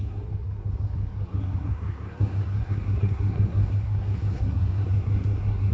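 Ram 2500's 6.7-litre Cummins diesel idling steadily with a low, even hum, still running after the truck caught fire.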